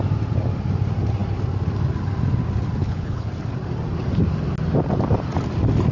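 Wind buffeting the microphone over the steady low rumble of a motorcycle riding along, with a few short knocks and jolts late on as it bumps over the railway tracks of a level crossing.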